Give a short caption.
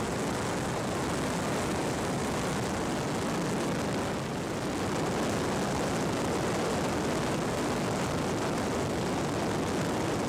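A loud, steady engine drone mixed with rushing noise.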